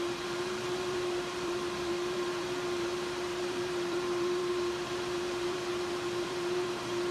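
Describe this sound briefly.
Bitmain Antminer D3 X11 ASIC miner's cooling fans running under full mining load.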